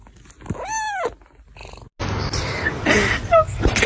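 A tabby kitten meows once, a short mew that rises and falls in pitch, about a second in. About two seconds in the sound cuts to a steady hiss with a few brief squeaks and a sharp knock, which are louder than the meow.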